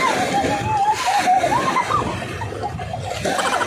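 A high-pitched voice calling out over splashing and sloshing of seawater as people move around a rubber inner tube in shallow water.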